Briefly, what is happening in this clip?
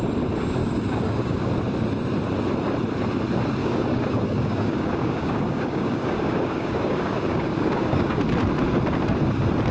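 Home-built model jet turbine with afterburner running: a loud, steady jet roar with a thin high-pitched turbine whine on top.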